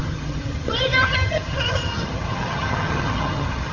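Two brief high-pitched voice sounds, about a second and two seconds in, over a faint low background rumble.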